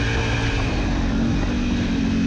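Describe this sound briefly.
ATV engine running while the quad drives along a dirt trail.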